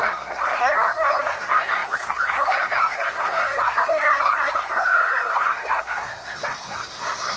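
A team of sled dogs yelping and barking together in a dense, excited chorus of short high yelps, thinning out near the end.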